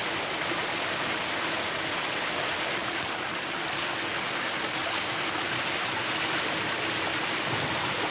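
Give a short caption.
A shower running.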